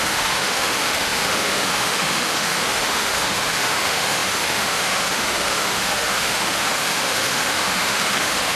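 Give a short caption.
Steady, even hiss of outdoor background noise with a faint low hum underneath and no distinct events.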